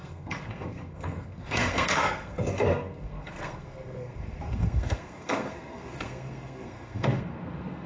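A handful of sharp knocks and clunks, loudest in a cluster about one and a half to two and a half seconds in, with a low rumble a little after the middle.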